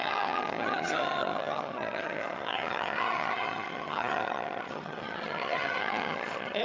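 Several voices shouting and calling out over one another in a large sports hall: sideline shouting during a wrestling bout.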